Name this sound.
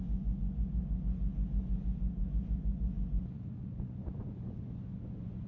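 ship engine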